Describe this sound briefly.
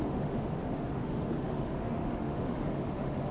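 Steady road noise inside a car cruising at highway speed: an even rumble of tyres, engine and wind.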